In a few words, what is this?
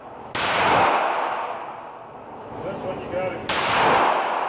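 handgun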